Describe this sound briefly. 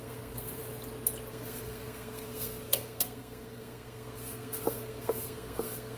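High-voltage current arcing and burning through damp wood as it traces a Lichtenberg figure, a loud sizzling crackle over a low hum.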